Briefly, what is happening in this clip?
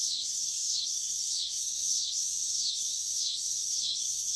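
A male dog-day cicada sings its mating call, a loud, high, shrill buzz.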